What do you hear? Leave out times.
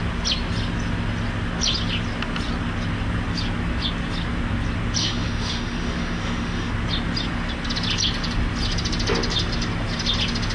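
Small birds chirping in short, scattered calls over a faint, steady low hum.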